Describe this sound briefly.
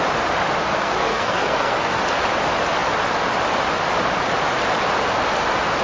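Steady rush of a fast-flowing river over riffles.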